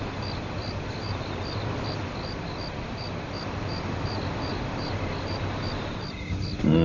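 A cricket chirping steadily about three times a second over a low background hiss. Near the end a man lets out a short, loud vocal groan of comfort while being massaged.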